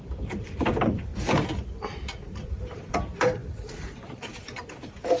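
A few scattered light knocks and clicks of an antifreeze bottle and its cap being handled while getting ready to fill the cooling system.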